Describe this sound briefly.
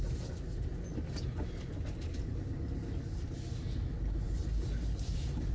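Steady low rumble of a moving road vehicle.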